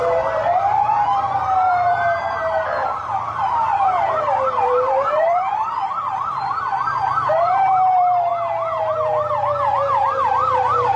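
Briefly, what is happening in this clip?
Several emergency-vehicle sirens sounding at once as the vehicles drive past.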